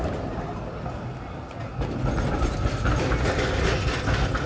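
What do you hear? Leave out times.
Electric city tram rumbling past on its rails, over steady street noise.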